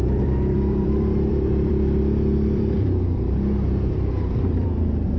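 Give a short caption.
Can-Am Renegade 800 ATV's V-twin engine running under load on a trail, its revs rising and falling again and again as the throttle is worked.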